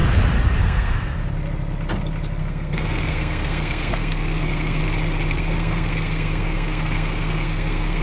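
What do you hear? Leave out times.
Bobcat E10 mini excavator's small diesel engine running steadily, with a high hydraulic whine over it as the machine tracks and works its arm.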